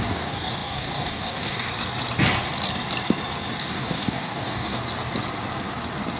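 G-scale model train running on garden railway track, faint, with light irregular clicks and knocks of its wheels on the rails and a few brief high squeaks in the second half.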